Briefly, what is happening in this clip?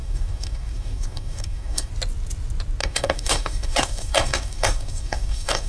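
Small screws being undone with a hand screwdriver from the plastic frame around an LCD panel: scattered sharp clicks and small metal taps.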